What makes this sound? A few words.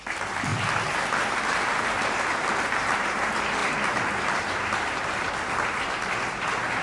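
applause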